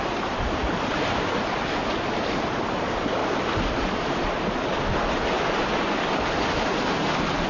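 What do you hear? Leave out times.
River whitewater rushing and splashing steadily, with wind buffeting the microphone and a few low thumps.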